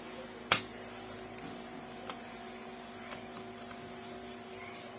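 A few sharp clicks and taps from handling the laptop as it is being taken apart, the loudest about half a second in, over a steady electrical hum.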